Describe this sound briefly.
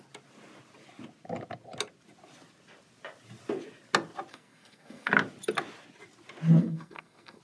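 Light, scattered metal clicks and scrapes as a small screwdriver loosens the presser-foot ankle screw on a Janome Skyline S7 sewing machine and the metal parts are handled.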